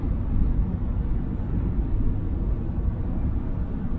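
Steady, deep rumbling noise of a steelworks converter hall, heard high under the hall roof in the secondary metallurgy area.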